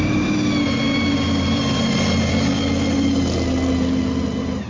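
Supercharged V8 of a second-generation Chevrolet Camaro pro street car running past at low speed: a deep engine note with a steady high blower whine over it. Near the end the whine drops in pitch and the sound falls away as the car moves off.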